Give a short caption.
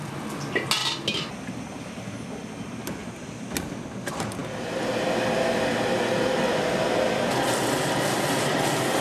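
Diced onions and black bean sauce stir-frying in a wok, sizzling under a steady roaring noise, with the metal ladle scraping and clanking against the wok.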